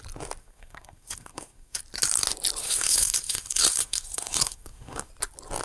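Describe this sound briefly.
Crunching and chewing of thin, crisp cassava chips close to the microphone. Loud bursts of sharp crackles come a few times, with softer chewing between them.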